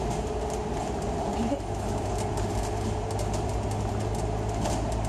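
A Citybus bus in motion, heard from inside the cabin: a steady low engine drone and road noise, with frequent light clicking rattles from the bodywork and fittings.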